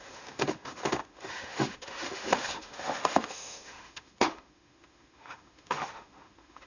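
Hard plastic of a Hot Wheels Mega Hauler toy car transporter being handled: a run of uneven clicks, knocks and rattles as its hinged levels are moved and the truck is taken out of its cardboard box, with a brief scraping hiss midway and one sharp click about four and a half seconds in.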